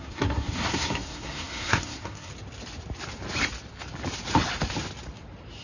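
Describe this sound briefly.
Fabric rustling with a few soft thumps and knocks as a small white dog moves about on blankets.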